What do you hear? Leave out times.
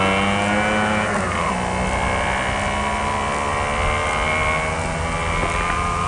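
Small two-stroke-sounding motorcycle engine pulling away with two riders aboard.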